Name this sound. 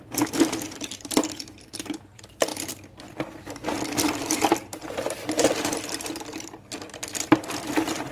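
slate pencils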